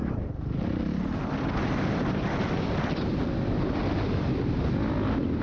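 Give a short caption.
Dirt bike engine running under way on a dirt trail, its pitch climbing and falling a few times as the throttle is opened and closed.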